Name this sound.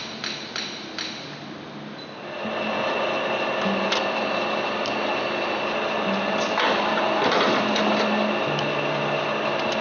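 machine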